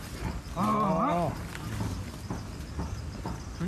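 A yoked plough ox mooing once, a short call about a second in.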